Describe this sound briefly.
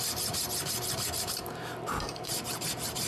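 Three-cornered safe-edge file cutting steel in quick, even strokes, opening up an undersized dovetail in a rifle barrel so an underlug will fit, with a couple of brief pauses.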